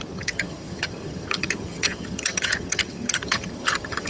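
Quick, irregular light clicks and taps of a small toy car being handled and turned in the fingers.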